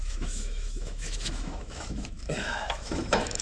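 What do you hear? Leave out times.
Ratchet and long extension clicking and clinking on a Caterpillar engine-turning tool as a seized Cat 3406B diesel is cranked over by hand, the engine now just free enough to move. Irregular metallic clicks throughout.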